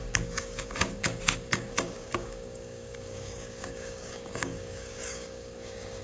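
A quick run of light, sharp clicks or taps, about four a second for roughly three seconds, then a few scattered ones, over a steady faint hum.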